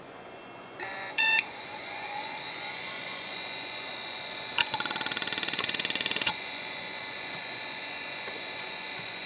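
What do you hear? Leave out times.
Conner CFS425A 3.5-inch IDE hard drive powering up from cold. A sharp click comes as power comes on.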